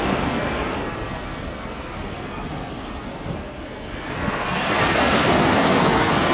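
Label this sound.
waves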